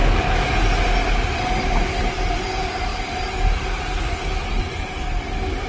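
Freight train of open-top box wagons rolling past on electrified main-line track: a steady rumble and rattle of wagon wheels on the rails with a faint steady squealing tone, gradually getting quieter.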